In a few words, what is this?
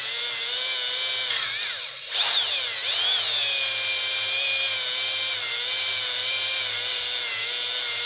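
electric drill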